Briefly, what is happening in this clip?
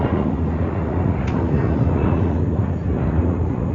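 Jet airliner climbing out overhead, a steady broad rumble with a faint high whine.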